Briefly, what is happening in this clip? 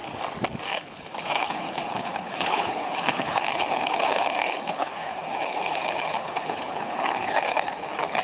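Small plastic cruiser skateboard rolling over pavement.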